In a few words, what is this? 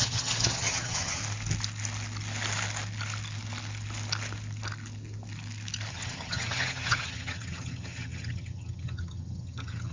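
crinkling material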